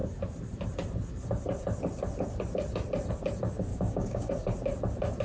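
Dry-erase marker scribbling back and forth on a whiteboard, a quick run of short squeaky strokes, about four or five a second, growing louder about one and a half seconds in.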